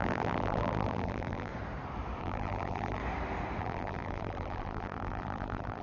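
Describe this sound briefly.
Road traffic passing.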